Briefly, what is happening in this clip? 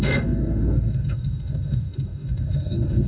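Low rumble of a car driving in city traffic, heard from inside the cabin.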